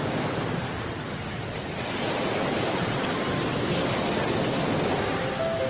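Sea waves washing onto the shore, swelling to a peak about four to five seconds in.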